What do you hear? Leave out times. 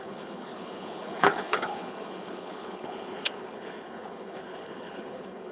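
Honey bees buzzing steadily over the open frames of a hive.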